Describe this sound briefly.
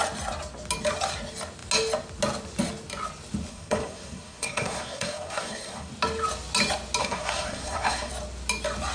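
A spoon stirring and scraping diced onions around a stainless steel saucepan, in short repeated scrapes and taps against the pan.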